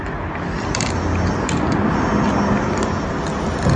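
Two cats eating dry cat food, crunching kibble with scattered crisp clicks over a low steady rumble.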